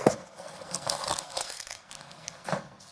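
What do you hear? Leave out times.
Sealed black foil pouch crinkling and tearing as it is handled and cut open, with scattered sharp crackles.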